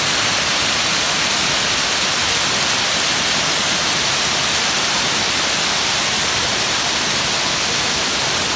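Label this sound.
waterfall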